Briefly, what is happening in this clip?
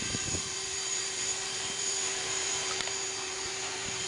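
Align T-REX 450SE v2 electric RC helicopter flying, its motor and drivetrain giving a steady high whine over a lower steady tone.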